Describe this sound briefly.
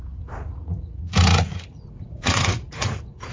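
Cordless drill-driver running in short bursts, backing screws out of the trim under an RV slide-out.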